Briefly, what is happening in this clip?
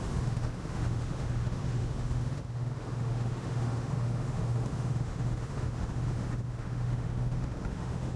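Steady low hum of a fishing boat's diesel engine.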